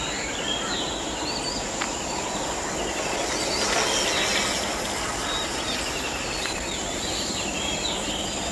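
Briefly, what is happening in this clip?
Outdoor ambience: birds chirping over a steady background hiss, with a thin, steady high-pitched whine.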